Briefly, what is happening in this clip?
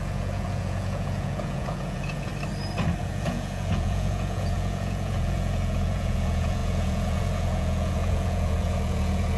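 Heavy diesel engine of earthmoving machinery, a bulldozer or dump truck, running steadily at a low, even pitch.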